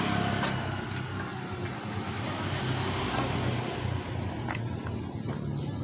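Steady background noise of a motor vehicle engine running nearby, a continuous low hum under a traffic-like rumble, with a couple of faint clicks.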